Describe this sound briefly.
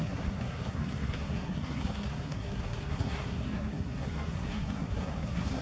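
Steady low drone of an inland cargo ship's diesel engine over a haze of water and wind noise.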